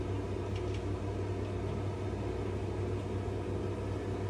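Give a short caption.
Steady, even drone of heavy machinery: a strong low hum with several steady tones above it, unchanging throughout.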